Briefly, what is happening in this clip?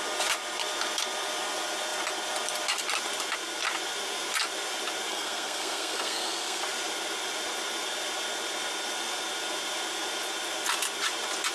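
Cordless drill boring pocket holes through a Kreg pocket-hole jig into a pine board.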